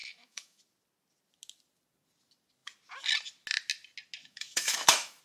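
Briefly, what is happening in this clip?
Hands handling a glittery dough popsicle and a plastic popsicle mold: scraping and rubbing of dough on plastic with sharp plastic clicks.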